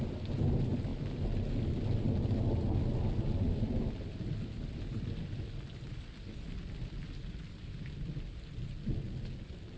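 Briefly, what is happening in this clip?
Thunderstorm: steady rain with rolling thunder.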